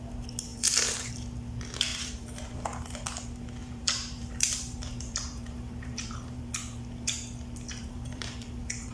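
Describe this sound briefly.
Cooked blue swimmer crab being picked apart by hand and eaten: irregular sharp crackles and crunches of shell breaking, with chewing.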